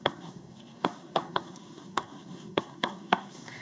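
Chalk writing on a blackboard: a string of sharp, irregular taps and short strokes as words are chalked on.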